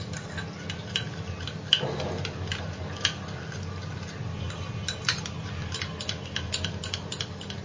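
Metal spoon stirring yeast into milk in a ceramic bowl, clinking irregularly against the bowl's side several times a second, over a steady low hum.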